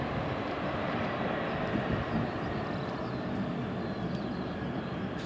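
Distant jet airliner engines running, with a thin whine that sinks slightly in pitch, under wind rumbling on the microphone. A few faint bird chirps come in the second half.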